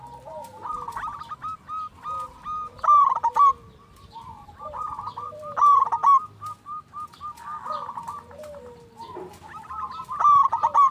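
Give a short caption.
Zebra dove (perkutut) singing.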